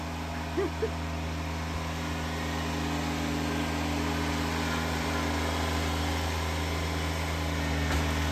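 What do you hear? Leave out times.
Kubota BX2380 compact tractor's three-cylinder diesel engine running steadily while driving a front-mounted snowblower through wet snow.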